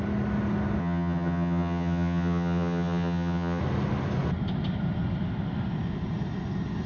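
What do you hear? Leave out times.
John Deere S690 combine's diesel engine running steadily close by.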